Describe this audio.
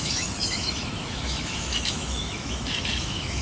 Moscow garden ambience
Lilac garden in Sokolniki Park in Moscow. people walk, bicycles pass, birds communicate, lilac blooms. May 2015.
ZOOM H2n